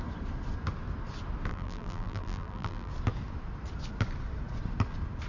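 A basketball being dribbled on an outdoor asphalt court: sharp bounces about once a second, over a steady low rumble.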